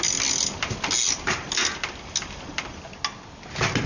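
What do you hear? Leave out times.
Metal clicking and clinking of hand tools and parts as a Motobecane AV7 moped engine's crankcase is put together.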